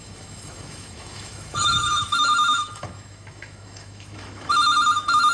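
Desk telephone ringing with the British double ring, twice: two warbling "brr-brr" rings about three seconds apart.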